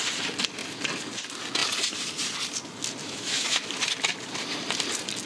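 A large machete-style knife being drawn slowly out of its sheath: continuous scraping and rustling with many small clicks.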